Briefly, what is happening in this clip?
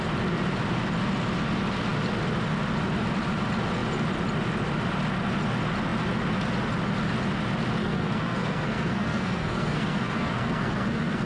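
Loud, steady running of a Universal U650 tractor's diesel engine and the trailed Zmaj-Zemun 223 corn picker it drives, working through a row of dry corn.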